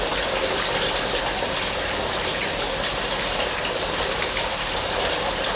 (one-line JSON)
{"title": "Volmerange-les-Mines, France - Eduard Stollen mine", "date": "2016-10-08 10:50:00", "description": "We are here in an extremely hard to reach mine. We opened the gates, in aim to let the water going out. Indeed, this mine was completely-totally flooded. We are here the first to enter inside this tunnel since decades, perhaps more. This is here the sounds of the walls oozing. Water oozes from the walls everywhere and fall in tubes, collecting water. After our visit, we closed the gates and slowly, the water flooded the tunnel again, letting the mine to its quiet death.", "latitude": "49.44", "longitude": "6.08", "altitude": "407", "timezone": "Europe/Paris"}